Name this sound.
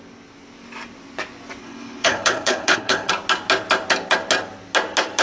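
hammer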